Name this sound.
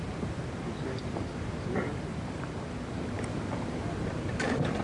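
golf shot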